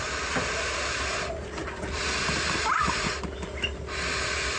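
An inflatable toy castle being blown up by mouth: three long breathy blows of air rushing through its valve, each broken by a short pause to breathe in. A child gives a brief rising squeal about three seconds in.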